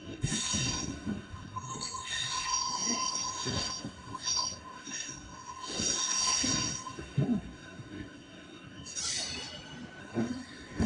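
MEMU electric train's wheels squealing against the rails as it rounds a tight curve, the high-pitched squeal coming and going over the rumble of the running train.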